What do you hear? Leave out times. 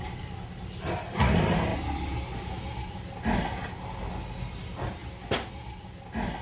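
Sumatran tiger growling and roaring, with scattered knocks and thuds.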